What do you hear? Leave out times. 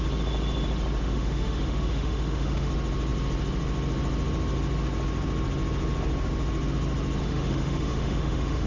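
Helicopter in flight, its rotor and turbine engine running as a steady loud drone, with a thin steady whine above it.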